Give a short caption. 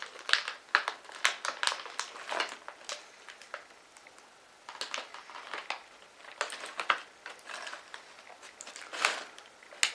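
Plastic chip bag crinkling and crackling in irregular clusters of small crackles as it is slowly handled.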